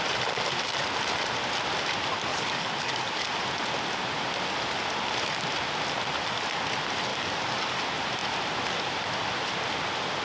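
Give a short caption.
Aluminium foil crinkling and crackling as a foil packet is folded over and crimped shut by hand.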